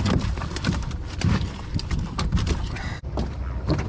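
A cast net being thrown from the bow of a small boat: a run of irregular knocks and thumps on the deck, over wind noise on the microphone.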